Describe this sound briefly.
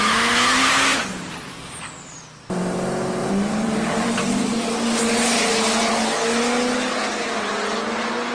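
Diesel drag truck engines running and revving, pitch rising and falling, with the sound jumping abruptly several times.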